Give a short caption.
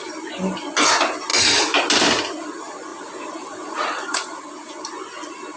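A metal spoon scraping and clinking against cookware as a thick kalakand mixture is spooned out of the pan into a foil-lined bowl.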